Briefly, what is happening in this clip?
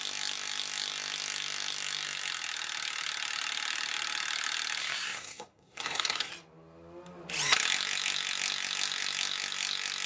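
Bosch GDR 12V-105 12-volt cordless impact driver boring into a timber plank with a wood-boring bit. Its motor whines and its impact mechanism rattles steadily under load.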